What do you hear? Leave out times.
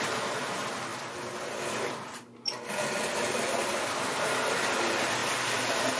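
Marx tinplate electric toy trains running on the layout track: a steady mechanical whirr of motor, gears and wheels clattering on the rails.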